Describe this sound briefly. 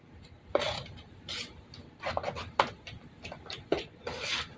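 Plastic spoon scraping and scooping spackle in a plastic tub: a faint, irregular run of short scrapes and a few light clicks.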